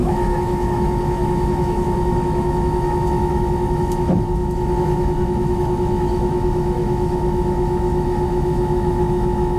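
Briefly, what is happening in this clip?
Airbus A319's IAE V2500 engines at taxi power heard inside the cabin.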